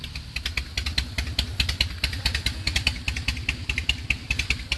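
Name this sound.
motorcycle engine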